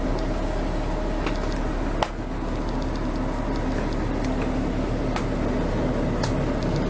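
Steady mechanical whirring of the motorhome's electric bedroom slide-out motor as the slide extends, with a few light ticks and one sharp click about two seconds in.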